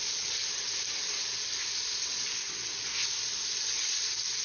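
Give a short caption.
Chicken pieces with onion frying in oil in a pot, with a steady sizzling hiss. A wooden spoon stirs them and knocks lightly against the pot a few times.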